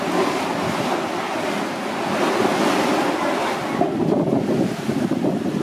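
Rough sea surf washing onto the shore, with wind buffeting the microphone and a faint steady hum underneath.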